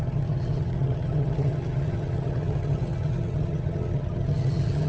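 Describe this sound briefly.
Suzuki sport bike's engine running at low, steady revs as the bike rolls slowly along.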